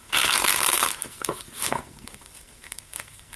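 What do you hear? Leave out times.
Tarot cards being shuffled by hand in several short bursts with pauses between.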